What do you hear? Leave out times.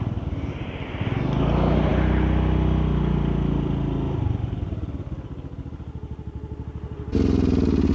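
Road noise while riding a scooter, with a car going past.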